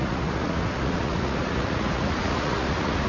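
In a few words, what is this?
ocean waves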